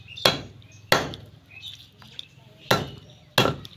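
A large curved chopping blade hacking raw mutton on a wooden log, four sharp chops in two pairs.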